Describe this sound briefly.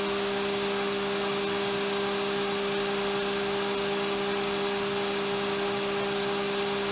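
Haas CNC mill spindle running steadily while a small end mill cuts an adaptive toolpath in a pocket of a hardened steel knife blade: a constant hum with two steady tones and a hiss above them.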